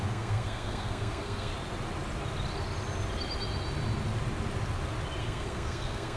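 Lakeside outdoor ambience: a steady low rush, with small birds chirping briefly and high several times.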